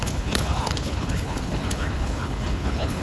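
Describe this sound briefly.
Children's voices calling across a football pitch over a low steady rumble. A few sharp thuds of a football being kicked on the wet pitch stand out.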